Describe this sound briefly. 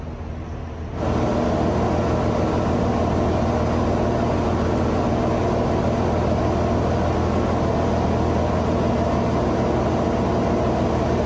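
Engines running.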